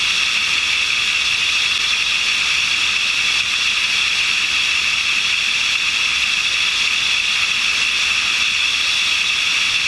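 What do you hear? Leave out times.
Steady, unchanging noise of a light aircraft in flight, picked up by a camera on its wing: engine and propeller drone mixed with rushing airflow, heavy in the upper range.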